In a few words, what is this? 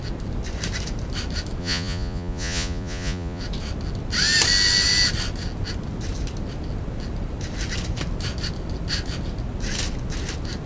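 robot motor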